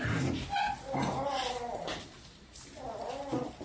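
Wordless human vocal sounds, drawn out and low, coming in several stretches with short pauses between them.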